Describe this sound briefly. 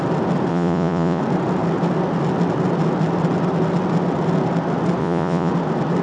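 Steady cabin noise of a jet airliner at cruise: engine and airflow noise heard inside the cabin at a window seat, with a steady low hum under it.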